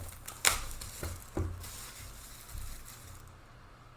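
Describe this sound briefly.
Typing on a computer keyboard: irregular runs of sharp key clicks with soft thumps on the desk.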